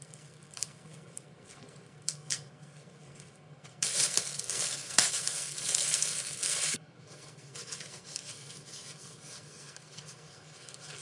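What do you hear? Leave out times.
Plastic cling film being handled.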